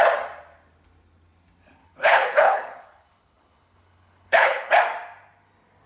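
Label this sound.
dog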